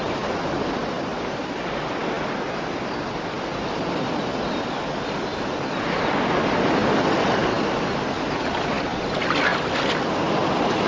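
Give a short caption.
Sea surf breaking and washing onto a sandy beach.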